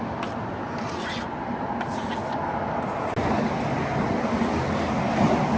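A steel mortar striker drawn along fresh mortar joints between bricks, giving a few short scraping strokes in the first half, over a steady hum of background traffic.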